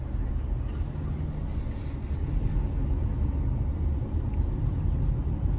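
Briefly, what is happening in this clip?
Car driving along a road, heard from inside the cabin: a steady low rumble of engine and tyres, with a low hum that comes and goes.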